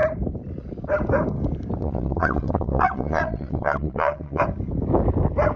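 A dog barking and yipping in rough play: about ten short, pitched barks in quick irregular succession. Wind rumbles on the microphone throughout.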